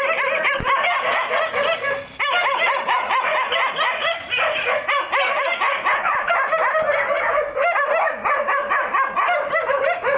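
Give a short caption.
Dogs barking and yipping without a break, many short calls in quick succession.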